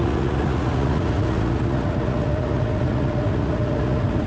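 John Deere tracked excavator's diesel engine running steadily with a low hum while the arm moves, with a faint hydraulic whine that shifts higher about two seconds in.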